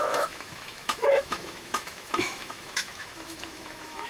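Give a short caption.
Domestic cat meowing.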